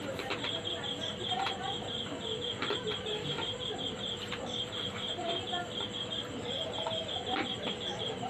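Crunchy bites and chews of a slate pencil: a few sharp crunches at uneven intervals, the loudest near the end. An insect trills steadily in rapid pulsed chirps behind it.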